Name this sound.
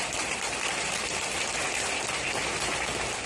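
crowd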